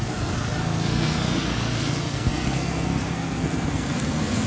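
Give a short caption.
Road traffic: a steady low engine rumble of motor vehicles on the road, growing slightly louder.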